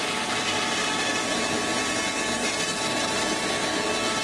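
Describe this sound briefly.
CNC router spindle running steadily as its bit carves expanded polystyrene foam: a steady whine of several held tones over a continuous cutting hiss.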